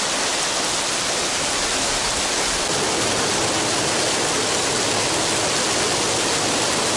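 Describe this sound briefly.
Thunderstorm: steady heavy rain with several low rolls of thunder.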